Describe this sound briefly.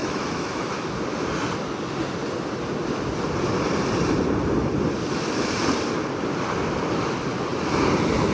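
Ocean surf washing against a sandstone rock ledge, swelling and easing as each wave comes in, with wind on the microphone.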